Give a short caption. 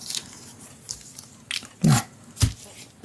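Paper handled on a wooden tabletop: light rustling.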